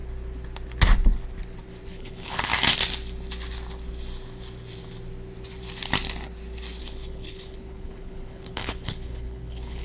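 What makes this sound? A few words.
floral foam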